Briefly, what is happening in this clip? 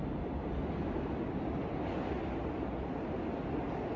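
Kawasaki R68A subway train pulling into an underground station.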